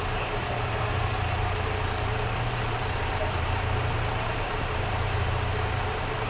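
Diesel railcar engine running steadily at idle, a constant low hum.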